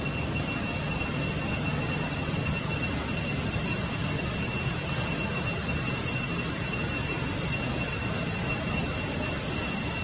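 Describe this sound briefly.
Insects droning with a steady high-pitched whine over a constant hiss.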